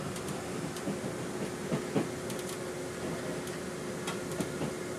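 Running noise inside a moving Taiwan Railway EMU800 electric multiple unit: a steady hum with one constant tone, and a few scattered clicks and knocks from the car.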